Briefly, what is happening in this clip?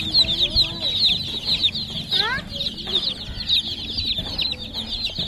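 A crowd of baby chicks peeping nonstop, a dense chorus of short, high chirps.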